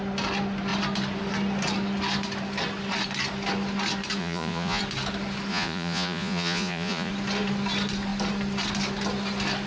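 Rapid, irregular knocking and clattering of food-preparation work, several sharp knocks a second, over a steady low hum.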